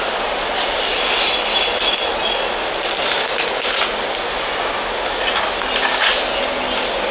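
Light plastic clicks and rattles from handling a toy shotgun blaster, a small cluster about one and a half to three and a half seconds in and one sharper click a couple of seconds later, over a steady hiss.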